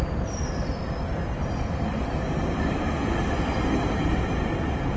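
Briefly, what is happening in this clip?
GO Transit bilevel passenger coaches rolling past along a station platform: a steady rumble of wheels on rail.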